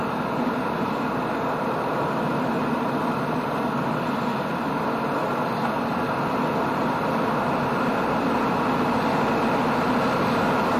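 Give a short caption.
Motorcycle, a Yamaha Jupiter MX 135, riding at a steady cruising speed: the engine runs steadily under loud, even road and wind noise.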